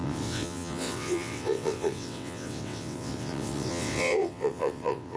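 Liquid running and splashing into a kitchen sink as caramel syrup floods off the plate of a turned-out flan. A few short, pitched sounds come about four and a half seconds in.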